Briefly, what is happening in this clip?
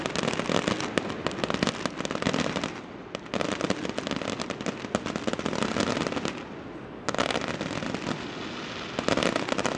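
Fireworks finale: aerial shells bursting in a dense, continuous barrage of bangs and crackling, with a few brief lulls.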